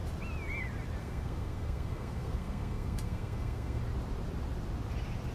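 Steady low rumble and hiss of rural outdoor ambience, with a single short, falling bird chirp about half a second in and a faint click near the middle.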